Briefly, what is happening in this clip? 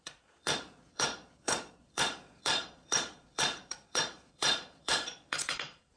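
Blacksmith's hand hammer striking red-hot steel on an anvil, drawing out the bar: four spaced blows.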